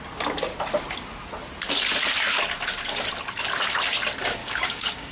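Water pouring into a stainless steel basin, starting suddenly about one and a half seconds in, then uneven splashing and sloshing as a hand washes ginger and cinnamon bark in it.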